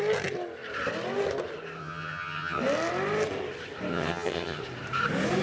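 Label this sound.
car engine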